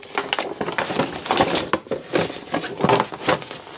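Structure deck packaging and playmat being handled by hand: an irregular run of rustles and crackles, with a few sharper crackles in the middle and later part.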